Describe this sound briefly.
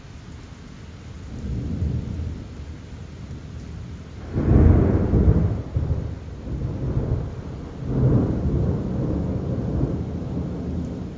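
Thunderstorm: several rolls of thunder rumble over steady rain.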